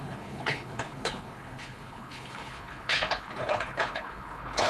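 Light knocks and clicks of a tool against the roof's metal fittings, then near the end a loud burst of about a second from a Milwaukee cordless impact ratchet spinning out a roof bolt.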